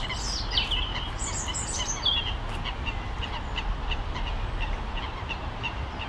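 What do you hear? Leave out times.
Waterfowl calling on and off, in short clustered calls, over a steady low rumble of background noise.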